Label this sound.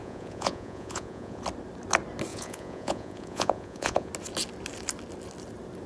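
slime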